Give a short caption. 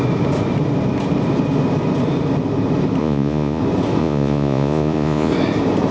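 Steady running noise heard from inside a moving tram, with a low motor hum and a few sharp clicks from the wheels on the rails.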